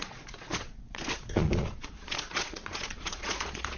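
Scissors cutting through a foil pouch along its seam: a rapid, uneven series of sharp snips, with the foil crinkling as it is handled.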